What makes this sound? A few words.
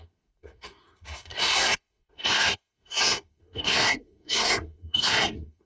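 rustling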